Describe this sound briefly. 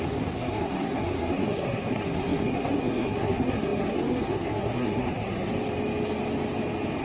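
Boeing 737 MAX 8's CFM LEAP-1B turbofan engines running at taxi power: a steady jet whine and rumble.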